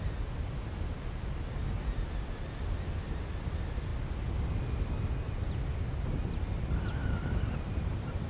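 Wind buffeting a camera microphone on a paraglider in flight: a steady rush of airflow, heaviest in a low rumble.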